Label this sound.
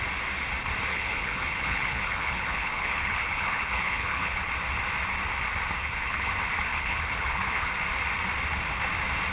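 wind noise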